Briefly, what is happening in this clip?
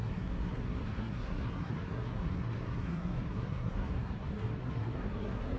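Steady city traffic noise: a constant low rumble from many road vehicles, with no single event standing out.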